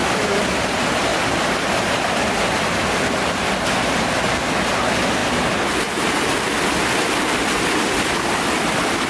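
A mountain stream pouring down a whitewater chute close by: a loud, steady rush of water.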